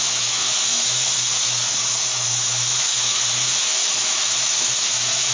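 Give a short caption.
Single-disc rotary floor buffer running steadily on a bare wood floor: a constant electric-motor hum under a hissing scrub of the pad on the wood, dipping slightly now and then as it is swung.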